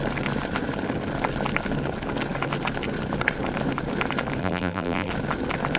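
Galbijjim (braised short ribs) bubbling and sizzling in a black pot over a gas flame: a steady hiss full of small crackles and pops. It stops abruptly near the end.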